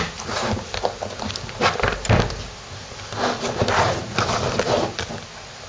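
A pen picking and scratching at the plastic shrink-wrap on a small cardboard box. There are scattered sharp taps, the loudest about two seconds in, and then a stretch of plastic crinkling and rustling.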